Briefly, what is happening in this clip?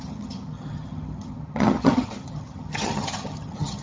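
Plastic catering food containers and lids being washed by hand over a basin of water.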